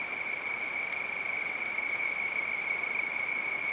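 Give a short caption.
Night insect chorus: one steady, unbroken high trill over a faint hiss.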